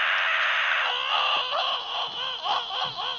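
A man screaming loudly, a long held scream that about half a second in breaks into a wavering, warbling wail rising and falling about three times a second.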